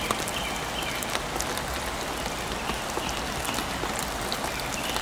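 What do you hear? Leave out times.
Steady rain falling, with individual raindrops striking close by as sharp, irregular ticks over the even hiss.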